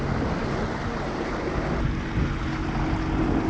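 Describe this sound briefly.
Sea-Doo jet ski under way at a steady speed: an even engine note over rushing water from the hull and spray.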